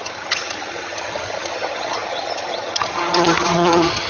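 A flying insect buzzing close by for about a second, a steady hum beginning a little past the middle, over faint background with a few light ticks.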